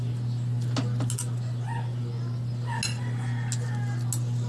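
Cutlery clicking and tapping against a plate a handful of times while eating, the sharpest click about three seconds in, over a steady low hum.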